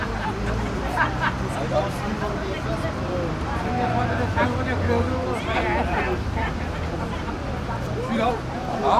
Paris, Place Pigalle, à la terrasse du café lomnibus
Pendant le tournage Pigalle la nuit canal+
Paris, France